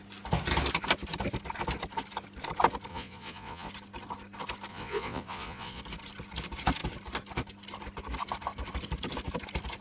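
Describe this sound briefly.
Microfiber cloth wiping and scrubbing a plastic computer-keyboard frame: an uneven run of short rubbing rasps and small knocks of the plastic against the bench.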